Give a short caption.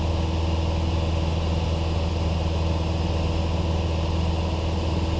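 Cessna 172's single piston engine and propeller droning steadily in level cruise flight, heard inside the cabin.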